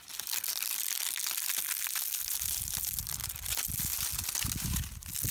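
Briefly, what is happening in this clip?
Dry dead leaves crinkling and crackling as a hand crumples them on the branch, close to a phone microphone. The crackling comes in bursts with two short lulls, and there are a few low rumbles.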